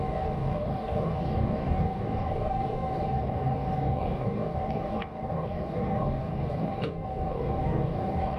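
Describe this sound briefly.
Steady mechanical hum with one constant mid-pitched tone over a low rumble.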